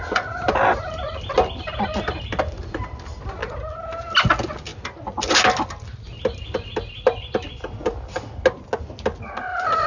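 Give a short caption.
Bengal fowl hens (grey junglefowl × domestic chicken crosses) clucking softly while feeding. Many sharp taps and a few louder knocks come from beaks pecking grain in a metal feed pan and on gravel.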